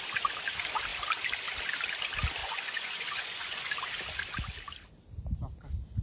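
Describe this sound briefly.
Waterfall and the stream below it splashing over rock.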